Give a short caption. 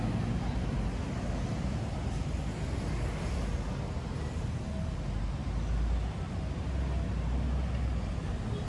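Busy road traffic.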